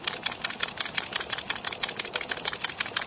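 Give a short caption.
Chiltern model horizontal mill steam engine running with a fast, even beat of exhaust puffs and clatter. It is running cold on only a little steam, started before it was warmed through.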